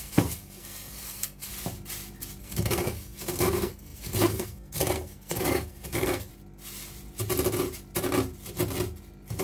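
Cornflakes being crushed inside a plastic bag with the bottom of a drinking glass: repeated crunches with plastic crinkling, in an uneven rhythm of about one to two a second.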